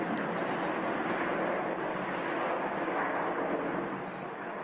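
Jet noise from the Red Arrows' nine BAE Hawk T1 jets flying in formation overhead: a loud, steady rushing of their turbofan engines that dips briefly near the end.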